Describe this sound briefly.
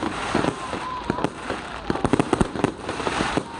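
Fireworks display: a continuous rapid series of pops and bangs from aerial shells bursting and rising comets, with no pause.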